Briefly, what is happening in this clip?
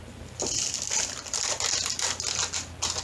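Plastic zip bags of diamond painting drills crinkling as they are opened and handled, with many small clicks and patters as the little drills are tipped into a tray and into small plastic storage pots.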